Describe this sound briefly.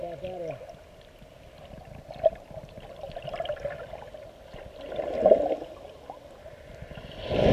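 Water sloshing and gurgling, heard muffled through a GoPro's underwater housing.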